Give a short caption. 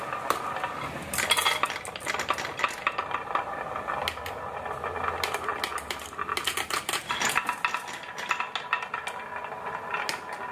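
Marbles rolling and clattering down a toy marble-run track: a continuous rolling rattle with many quick clicks and knocks as the balls hit track pieces and each other.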